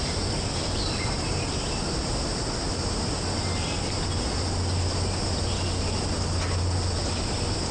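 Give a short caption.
Forest ambience: a steady high-pitched insect chorus drones throughout, with scattered short bird chirps and a low steady hum underneath.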